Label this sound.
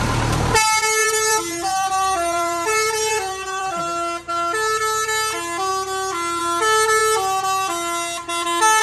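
truck horn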